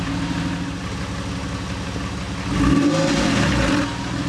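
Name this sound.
car engine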